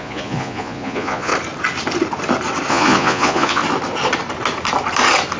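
Light crinkling and clicking of a paper food carton being handled as a fried snack piece is taken out, busier in the second half.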